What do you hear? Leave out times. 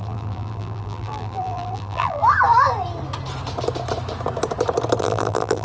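Background shop and street noise.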